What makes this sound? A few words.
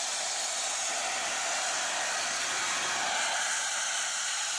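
steam locomotive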